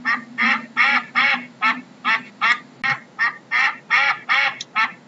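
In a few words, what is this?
duck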